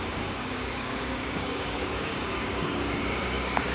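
A steady mechanical hum with one faint click near the end.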